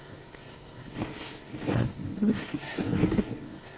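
Footsteps crunching through dry fallen leaves on a forest floor, several uneven steps starting about a second in.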